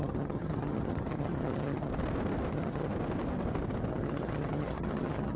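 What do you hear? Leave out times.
Single-cylinder engine of a Kawasaki KLR 650 motorcycle, big-bored to 705 cc, running steadily under way, mixed with wind rushing over the microphone.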